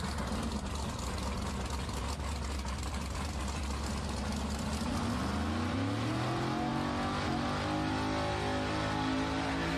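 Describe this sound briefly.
Drag race car engine running loudly and steadily.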